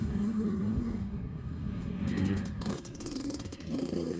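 Dirt bike engine revving as the bike rides along a motocross track, its note rising and falling as the rider works the throttle, with a climbing rev near the end.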